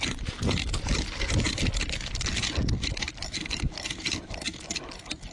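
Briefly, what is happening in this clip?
Handling noise from a camera on a Weimaraner's collar: rapid clicking, rattling and rubbing as the dog moves. It is heaviest.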